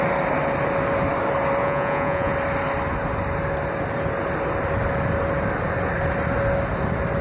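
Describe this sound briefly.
Aircraft engine noise.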